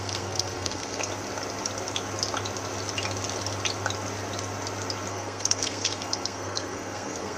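Lá lốt leaf rolls frying in a pan of oil on low heat: a soft steady sizzle with scattered crackling pops, a brief cluster of louder pops about five and a half seconds in.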